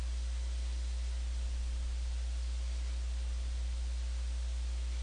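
Steady low hum with a faint hiss.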